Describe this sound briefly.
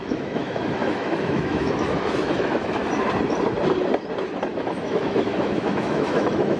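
A train rolling past close by, its wheels clicking over the rail joints in a steady rolling rumble.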